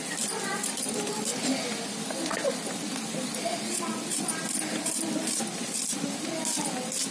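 Red onions being peeled and cut against a curved iron blade: a run of short, crisp crackles and snips of dry onion skin, about two a second at an uneven pace.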